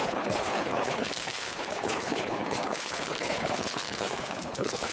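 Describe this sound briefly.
Many New Year's Eve fireworks going off at once: a dense, unbroken crackle of bangs and pops with no pause.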